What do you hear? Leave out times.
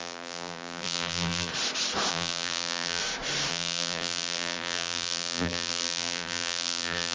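Sandpaper rubbed by hand over cured fibre polyester body filler on a car panel, in quick back-and-forth strokes.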